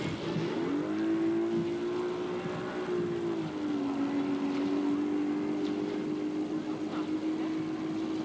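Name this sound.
motorboat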